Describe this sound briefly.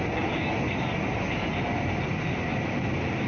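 Electric commuter train (KRL) heard from inside the carriage as it runs and gathers speed after leaving a station. Wheels run steadily on the rails under a faint rising motor whine.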